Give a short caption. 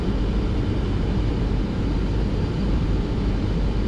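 Steady flight-deck noise of a Boeing 737-800 on approach at about 160 knots with flaps 15: a constant rush of airflow and engine sound, heaviest in the low end.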